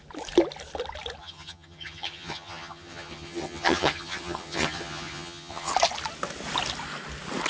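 A small crappie splashing in shallow water as it is reeled in to the bank, a string of light, irregular splashes that come more often in the second half.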